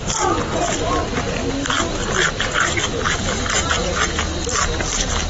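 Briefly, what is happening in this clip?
Close-up chewing of a mouthful of pork.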